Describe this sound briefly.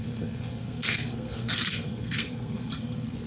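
Spice shaker of pepper shaken over a raw chicken: several short, sharp rattles with uneven gaps, over a steady low hum.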